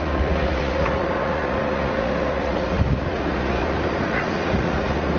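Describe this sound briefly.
Rush Model 380 drill grinder running, a steady mechanical whir with a hum and a few faint steady tones.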